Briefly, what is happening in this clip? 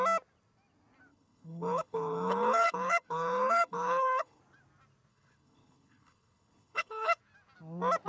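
Hand-held Canada goose calls blown hard and close, calling to an approaching flock of Canada geese. Three bursts of rapid honks and clucks, each note breaking from a low moan up into a higher honk, with short pauses between the bursts.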